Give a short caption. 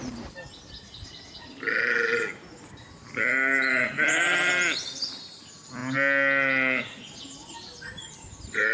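A mixed flock of sheep and goats bleating.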